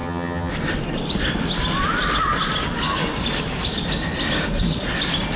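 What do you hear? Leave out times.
Close handling noise of a climber moving up a tree.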